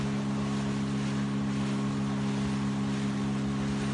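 Outboard motor of a small inflatable boat running at steady cruising speed, a constant drone, under a steady rush of wind and water.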